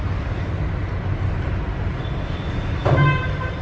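Steady low hum, with a vehicle horn from the street tooting twice briefly near the end: one steady pitched note with even overtones.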